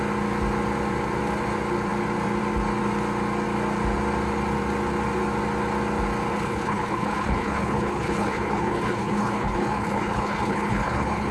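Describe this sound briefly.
High-pressure drain jetter's engine-driven pump running steadily while its hose is fed down a clogged drain.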